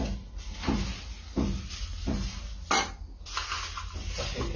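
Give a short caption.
Plastic cupping cups and a pistol-grip hand vacuum pump being handled, making a run of light clicks and clatters.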